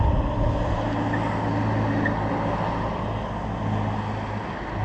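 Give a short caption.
Boat motor running.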